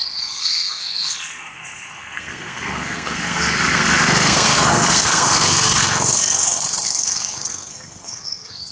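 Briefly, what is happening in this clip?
An aircraft passing overhead.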